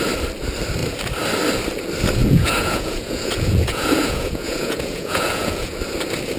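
Skate skis swishing over a packed snow trail in a steady rhythm, about three strokes every two seconds, with some wind rumble on the microphone.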